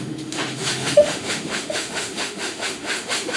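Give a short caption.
Cocker spaniel puppy eating at a bowl.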